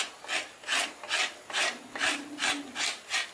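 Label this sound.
bark scraping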